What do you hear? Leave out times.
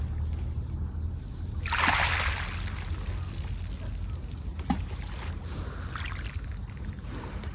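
Small, gentle waves lapping on a pebble beach: a few short hissing washes of water over the stones.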